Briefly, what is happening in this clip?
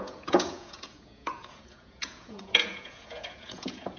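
Yellow Labrador puppy pawing in stainless-steel bowls of ice water: scattered sharp clinks and knocks of the metal bowls and ice cubes.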